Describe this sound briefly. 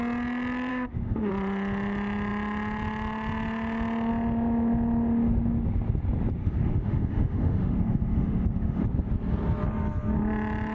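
Supercharged 3.0-litre V6 of a manual Audi S4 with an aftermarket supercharger and AWE Touring exhaust, heard inside the cabin at track speed.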